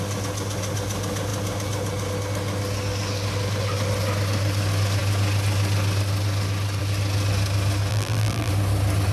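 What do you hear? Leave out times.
EC312 electric vegetable chopper running steadily with a low hum, its rotating cutting disc slicing lemongrass fed through the feed tube.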